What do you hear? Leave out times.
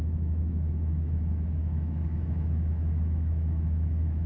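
Cabin noise of a Bombardier Dash 8 Q300's turboprop engines and propellers on final approach: a loud, steady low drone.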